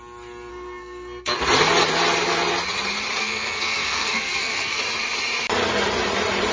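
Countertop blender running, blending hard dry cheese with milk. It hums quietly at first, then about a second in rises into a loud, steady whir.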